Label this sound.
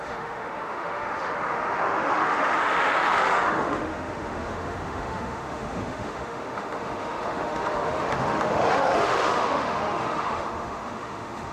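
car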